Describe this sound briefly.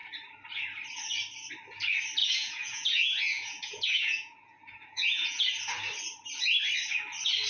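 Budgerigars chattering and warbling in long runs of fast, high chirps and squawks, with a couple of short pauses. A faint steady hum runs underneath.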